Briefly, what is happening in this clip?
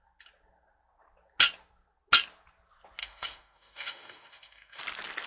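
Sharp clicks and knocks of plastic caster wheels being pushed and knocked into the leg sockets of an office chair's five-star base.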